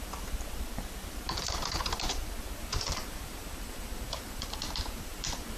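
Computer keyboard typing: three short runs of keystrokes, about one and a half, three and four and a half to five and a half seconds in, over a steady low hum.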